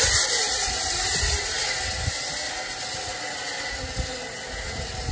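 Zip line trolley's pulley wheels rolling down the steel cable, a whirring hiss that starts suddenly and fades slowly as the trolley runs away down the line.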